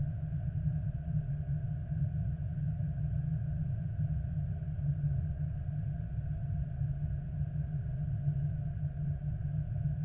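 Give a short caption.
Steady low rumble inside an Airbus A320 cockpit while the airliner taxis, with a faint steady hum above it.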